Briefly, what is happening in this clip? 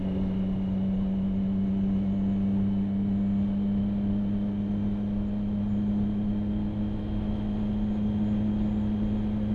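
Triumph Street Triple 675R's inline three-cylinder engine through an Akrapovic exhaust, pulling through the gears.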